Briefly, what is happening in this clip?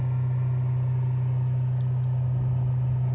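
Trailer-mounted wood chipper's engine running steadily at constant speed, a loud deep drone that holds one pitch throughout.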